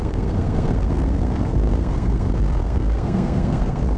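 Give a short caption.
Wind rush over the microphone and the 155 cc single-cylinder engine of a Yamaha R15 V4 motorcycle while riding, a steady low rumble.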